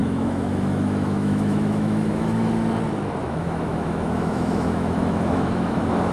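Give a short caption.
Kymco K-Pipe 125 motorcycle's small single-cylinder engine running at a steady cruising speed, heard from inside a helmet under wind and road noise.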